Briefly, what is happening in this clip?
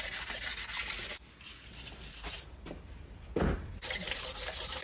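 Hand scrubbing of the cast-iron deck of a Classic Mini's A-series engine block, cleaning off old head-gasket residue.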